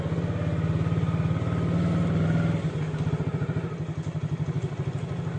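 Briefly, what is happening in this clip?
A motor vehicle's engine running steadily close by, likely a motorcycle, with street traffic sounds around it.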